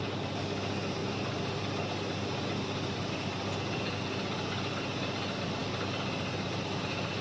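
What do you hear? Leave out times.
Truck-mounted borewell drilling rig running steadily at a heavy engine note.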